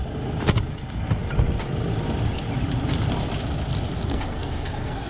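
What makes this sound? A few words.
SUV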